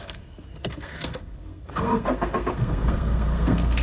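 Toyota Fortuner's 2.4-litre four-cylinder diesel engine starting about two seconds in and settling into a low, steady idle, heard from inside the cabin.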